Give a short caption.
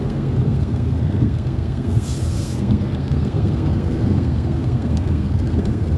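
Steady low rumble of engine and road noise heard from inside a vehicle's cabin, moving slowly in traffic on a wet road. Two brief hisses rise above it.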